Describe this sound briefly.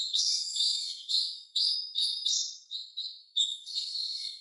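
Birdsong.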